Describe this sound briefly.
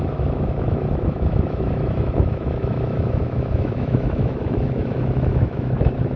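Motorcycle engine running steadily at cruising speed.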